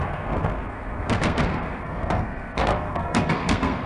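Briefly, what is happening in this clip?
Fireworks salute: large aerial shells bursting in a rapid, irregular series of loud bangs, several in quick clusters, over a continuous low rumble.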